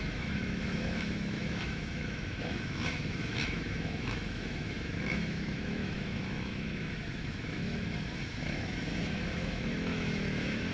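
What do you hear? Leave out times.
Suzuki RM-Z250's four-stroke single-cylinder motocross engine running at low revs, its pitch rising and falling with light throttle as the bike rolls at walking pace, heard close up from a helmet-mounted camera.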